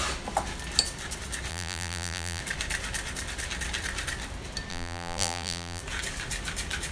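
A spoon scraping and rubbing raspberry puree through a small fine-mesh strainer, pressing out the seeds. It makes rapid scratchy strokes that thin out briefly a little after the middle, then pick up again.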